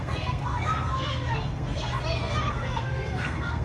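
Children yelling and laughing inside a hurricane-simulator capsule over the steady low rush of its wind machine.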